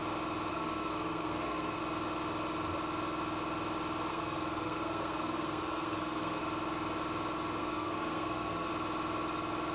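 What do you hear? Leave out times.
Steady drone of a running machine: an even pitched hum with a faint regular pulse underneath, unchanging throughout.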